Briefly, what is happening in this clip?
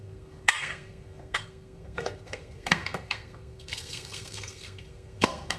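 Water sloshing in a plastic blender jar and pouring out into a steel bowl of flour, with several sharp knocks of the jar and cup against the bowl and counter.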